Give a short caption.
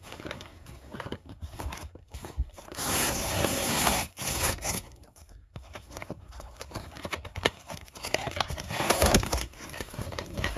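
A brown kraft-paper mailer being torn open and crumpled, with tissue paper and a plastic bag rustling and crinkling as the package is unwrapped.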